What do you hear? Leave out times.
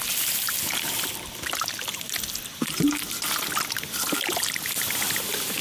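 Shallow muddy stream water sloshing and splashing irregularly as hands grope through it and the mud.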